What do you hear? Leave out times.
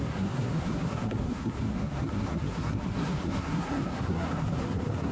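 Steady drone of a boat under way, its engine running, with wind buffeting the microphone.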